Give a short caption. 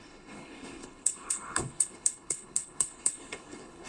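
A ceramic lid set onto a clay cooking pot, clinking against the rim a few times.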